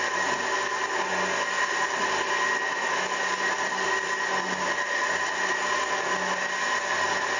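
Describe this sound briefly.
A 24-inch Värnamo metal shaper running steadily through a cut.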